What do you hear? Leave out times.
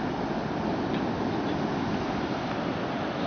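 Surf on a sandy beach: a steady rush of small waves breaking and washing up the shore.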